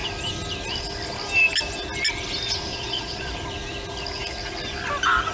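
Several small birds chirping and warbling, with two sharp metallic 'tink' calls about half a second apart near the middle, the anvil-like alarm call of a blacksmith lapwing.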